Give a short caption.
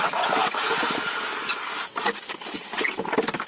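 Water trickling steadily over the stones of a garden rockery water feature.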